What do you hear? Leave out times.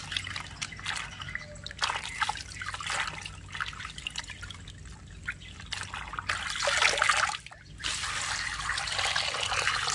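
Water splashing and sloshing in a metal basin as hands rub and rinse bok choy, with many small irregular splashes and drips.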